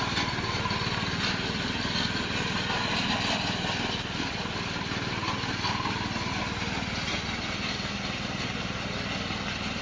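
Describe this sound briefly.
Small Briggs & Stratton engine on a homemade walk-behind lawnmower, running steadily as it is pushed across the grass mowing.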